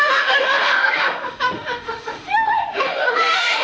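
A group of people talking over one another and laughing, with a run of laughter near the end.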